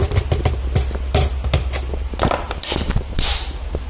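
Clear plastic water bottle being handled, giving scattered clicks and taps of the plastic, with one loud knock a little under three and a half seconds in followed by a short rush of noise.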